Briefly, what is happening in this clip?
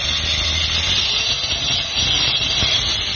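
Handheld electric angle grinder with a cutting disc cutting a chase into a brick wall: a loud, continuous gritty whine of the disc in the brick.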